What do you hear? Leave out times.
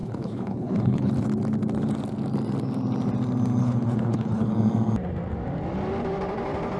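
Drift cars' engines, among them the LS3 V8 of a Fiat Strada pickup, running hard as they slide through corners.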